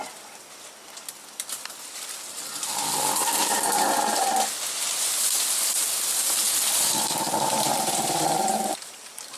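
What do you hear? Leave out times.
Leafy tree branches being pulled down and torn.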